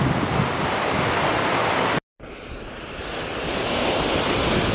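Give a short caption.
Ocean surf breaking and washing up the beach, with wind buffeting the microphone.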